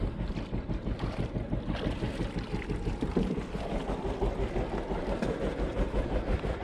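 Boat engine running steadily at idle with an even low throb, as two wooden boats come alongside each other, with wind buffeting the microphone.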